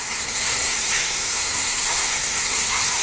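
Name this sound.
frying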